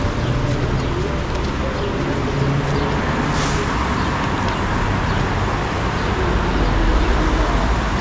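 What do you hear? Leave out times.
City street ambience: steady traffic noise from cars on a rain-wet road.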